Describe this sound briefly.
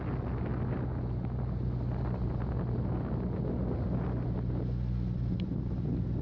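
A boat motor running steadily with a low hum, under heavy wind noise on the microphone.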